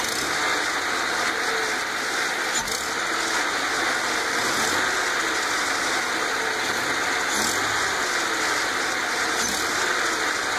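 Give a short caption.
1995 Ford Mustang 3.8-litre V6 running and being revved repeatedly, its pitch rising and falling, under a steady high hissing whistle. The whistle is air being drawn in at a leaking joint between the PCV valve and its hose, a vacuum leak.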